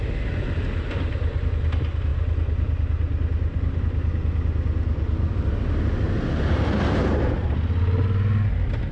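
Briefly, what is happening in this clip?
Yamaha XT1200Z Super Ténéré's parallel-twin engine running under way with a steady low drone, over a rushing noise.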